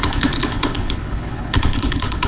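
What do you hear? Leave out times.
Fast, continuous typing on an MK870 custom mechanical keyboard, with dense keystroke clicks broken by a few short pauses.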